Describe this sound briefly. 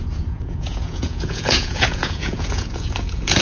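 Clear plastic shrink wrap crinkling and tearing as it is peeled off a cardboard box, in scattered sharp crackles and clicks.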